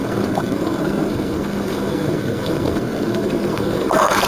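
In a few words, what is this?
garden fountain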